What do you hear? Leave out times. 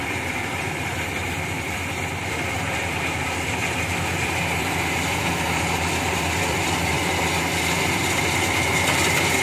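Rice combine harvester running steadily as it cuts and threshes standing rice: a continuous diesel engine drone with a steady high whine from the machinery.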